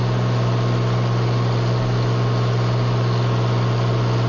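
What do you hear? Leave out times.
Engine of an old Oliver tractor, heard from the driver's seat.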